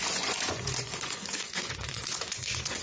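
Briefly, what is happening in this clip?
Plastic anti-static shielding bag crinkling and rustling as it is handled and opened by hand, with a few louder crackles.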